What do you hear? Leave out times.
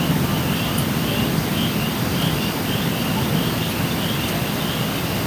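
Distant thunder rumbling and slowly fading away.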